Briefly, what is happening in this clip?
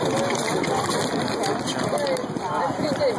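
Background chatter: several people talking at once, none of it clear enough to make out.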